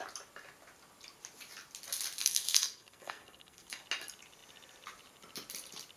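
Crab leg shell being cracked and snapped apart by hand: scattered clicks, then a crunching burst of crackles about two seconds in, and a few more snaps near the end.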